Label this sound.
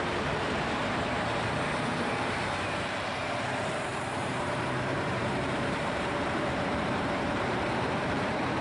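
train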